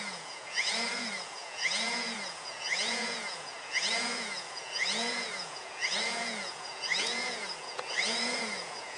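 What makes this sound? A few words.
drone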